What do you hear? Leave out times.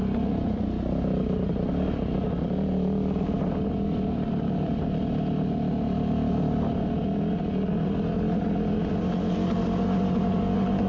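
Yamaha WR250 dirt bike engine running steadily under way on a rough trail.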